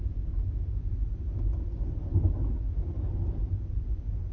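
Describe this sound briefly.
Steady low background rumble.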